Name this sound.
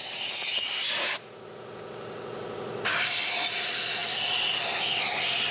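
air gun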